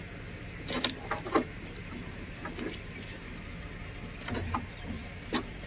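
Low rumble with a few scattered knocks and rustles: handling noise from a chest-worn camera rubbing against a shirt and strap as the wearer moves.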